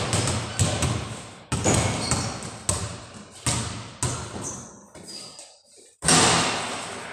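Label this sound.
basketball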